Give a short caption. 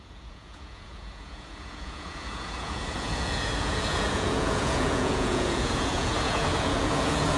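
Electric trains passing through a station at speed.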